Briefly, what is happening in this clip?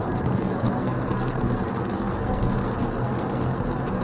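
Steady in-cabin road noise of a car cruising at highway speed on a wet expressway: tyre noise on the wet surface with a constant low engine and drivetrain hum.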